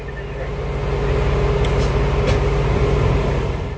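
Fire engine's diesel engine and drivetrain running with a steady low hum that builds louder over the first second or so and then holds, as the pump shift is thrown from road mode to pump mode. This is the change in sound that tells the operator the pump has gone into gear.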